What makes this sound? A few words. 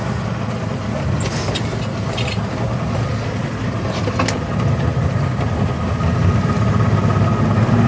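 boat engine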